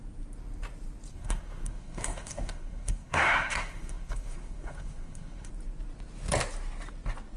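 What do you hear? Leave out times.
Knife cutting salmon head pieces on a cutting board.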